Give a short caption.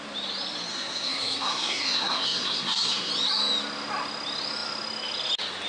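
Wild birds chirping and calling, with short high chirps and one longer whistled note, over a faint low hum.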